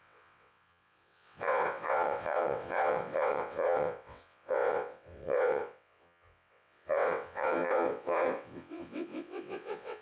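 A dog barking in loud, sharp runs of about two barks a second, breaking off for a moment, then going into a quicker string of quieter, higher yipping barks near the end. The dog is barking agitatedly at a robot vacuum.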